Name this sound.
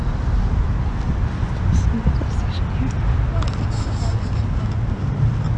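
voices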